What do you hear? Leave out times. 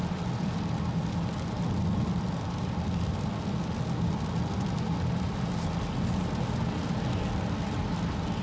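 Road noise inside the cabin of a 2018 Honda Accord Sport 1.5 cruising at about 41 mph on a rain-wet road: a steady low tyre rumble with the hiss of water from the wet surface.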